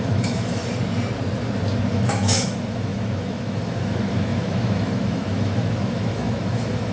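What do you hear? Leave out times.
Metal ladle clinking and scraping against an aluminium kadai as a thick pea curry is stirred, a few sharp clinks scattered through, over a steady low hum.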